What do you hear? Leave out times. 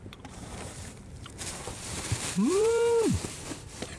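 A man's single drawn-out 'mmm' of delight while eating raw masu salmon sashimi, rising in pitch, held briefly.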